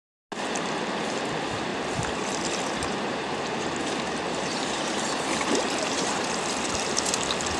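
Steady rush of fast-flowing river water, starting abruptly just under half a second in and cutting off shortly before the end.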